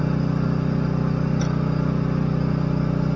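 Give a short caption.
Mini excavator's engine running steadily at a constant speed, a level even hum with no change in pitch.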